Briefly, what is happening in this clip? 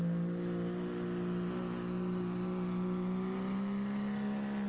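Dodge Ram turbo-diesel pickup pulling a weight-transfer sled at full throttle.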